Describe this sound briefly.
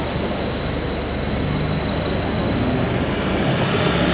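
Motor scooter riding past close by.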